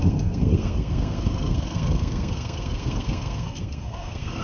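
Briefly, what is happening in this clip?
Motorcycle running at riding speed, with steady road and wind rumble on the microphone.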